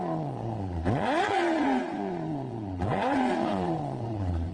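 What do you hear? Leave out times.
Kawasaki Ninja H2's supercharged inline-four engine revved over and over, its pitch climbing and dropping in quick throttle blips. The sound comes in three stretches.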